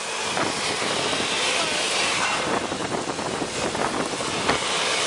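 Steady rumble of a vehicle with wind buffeting the microphone, and faint voices in the background.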